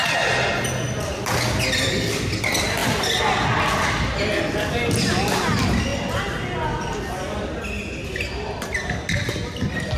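Badminton play in a large sports hall: a few sharp racket strikes on the shuttlecock, with voices in the background.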